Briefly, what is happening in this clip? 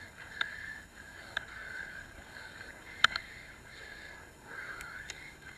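Bicycle rolling over a rutted dirt track: a fluctuating hiss of tyres and air, broken by about six sharp, irregular knocks and rattles as the bike and its mounted camera jolt over bumps.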